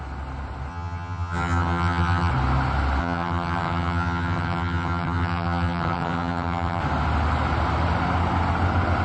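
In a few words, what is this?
diesel locomotive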